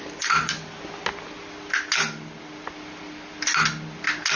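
Pushbutton switch, relay and the servo motor's electromagnetic brake clicking as the brake is switched on and off by hand, about ten sharp clicks, several in close pairs. A faint low hum comes and goes between the clicks.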